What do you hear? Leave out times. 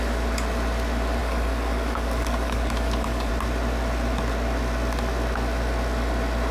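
Steady whirr and hiss of a Kendal 852D+ hot air rework station's blower running, with a low hum underneath.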